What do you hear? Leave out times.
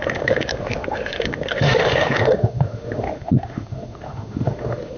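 Underwater camera audio as a freediver swims up to the surface. Water first crackles faintly.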